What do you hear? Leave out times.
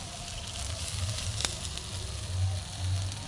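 Beef chunks sizzling on a charcoal grill grate, with a steady hiss and scattered crackling pops from the fat and coals.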